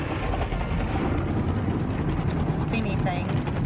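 Automatic car wash washing the car, heard from inside the cabin: a loud, steady rush of water and soap spray over the body and windows, with a low rumble underneath.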